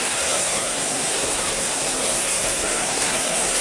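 Heavy rain falling steadily, an even hiss that does not let up.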